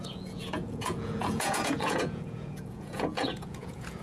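Metallic clicks and clatter from an air-conditioner's outdoor pull-out disconnect being handled: the disconnect block pushed back into its box and the cover shut. There are several sharp clicks, the loudest cluster about two seconds in.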